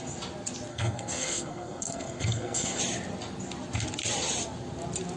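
A tablespoon tapping lightly against a mixing bowl as spoonfuls of sugar are tipped onto raw eggs: about six scattered taps over a faint hiss.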